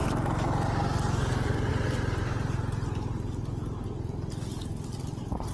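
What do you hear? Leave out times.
A vehicle passing.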